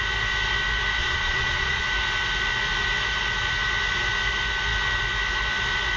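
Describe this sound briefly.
English Electric Lightning's Rolls-Royce Avon turbojet (engine number 2) running steadily on a ground run: a continuous rush of jet noise with a high, two-toned whine that does not change in pitch or loudness.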